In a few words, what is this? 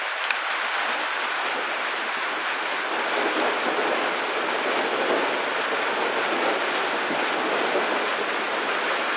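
rain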